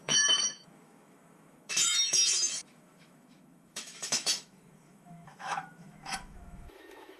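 Lengths of steel bar and threaded rod laid down on a concrete floor one after another, each landing with a clank and a ringing metallic tone. There are about five clanks over several seconds, the loudest near the start.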